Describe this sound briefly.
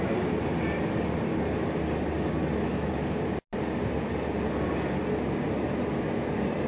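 Cabin ride noise of a New Flyer XN60 articulated bus under way: a steady drone of road rumble and its Cummins Westport ISL G natural-gas engine.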